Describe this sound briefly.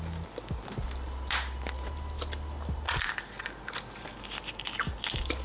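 Plastic toy capsule from a Chupa Chups chocolate egg being worked open by hand: scattered plastic clicks and crackles.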